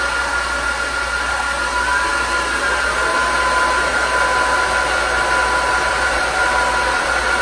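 Cooling fans of a Mellanox SN2010 switch and a Supermicro SYS-2029BT-HNR 2U four-node server running with a steady rushing noise. About two seconds in, a fan whine rises in pitch and a second steady tone joins as a just-powered-on server node spins up its fans.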